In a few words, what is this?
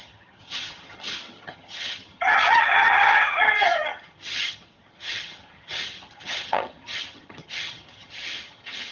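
broom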